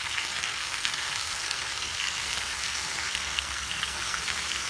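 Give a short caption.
Batter-coated banana pieces deep-frying in a wok of hot oil: a steady, dense sizzle.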